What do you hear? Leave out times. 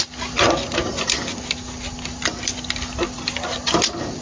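Scattered sharp clicks and knocks of hand work on soffit and fascia at a roof eave, a few of them louder strikes, over a faint steady low hum.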